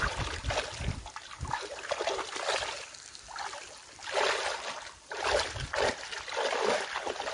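Shallow pond water sloshing and splashing in irregular bursts as two people wade through it, dragging a fine-mesh fishing net.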